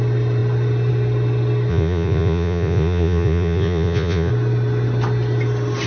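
Industrial sewing machine's motor humming steadily at idle. About six seconds in, the machine starts running and stitching.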